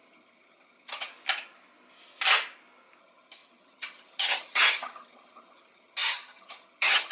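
The pump action of a Marswell Model 1914 12-gauge slide-action shotgun being worked by hand: about ten sharp metal clacks and clicks in small groups as the slide is run back and forth. The action still binds a little, and the owner says the slide needs help from the slide release.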